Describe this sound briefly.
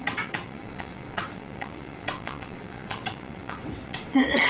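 Chalk tapping and clicking against a blackboard as figures are written, a quick irregular run of sharp ticks.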